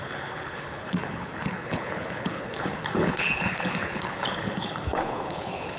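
Table tennis rally: a celluloid-type ball clicking off rubber-faced bats and the table, a handful of sharp clicks at uneven spacing, the loudest near the end. A brief squeak of shoes on the court floor comes midway.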